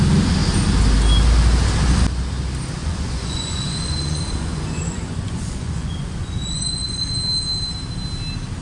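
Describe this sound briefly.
Street traffic noise.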